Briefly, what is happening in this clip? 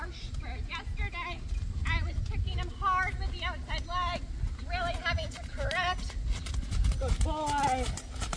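Ridden horse's hoofbeats on a sand arena.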